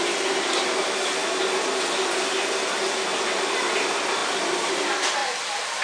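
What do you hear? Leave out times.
Gas wok burner running steadily under a very hot wok as sauce sizzles, with a few knocks and a brief ring from the metal ladle against the wok.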